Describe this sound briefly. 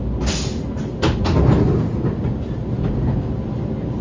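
A Vienna U-Bahn U2 train comes to a stop in a station, heard from inside the car: a steady low rumble.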